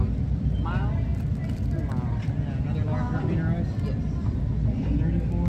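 Indistinct voices talking at a fast-food restaurant counter, over a steady low background hum.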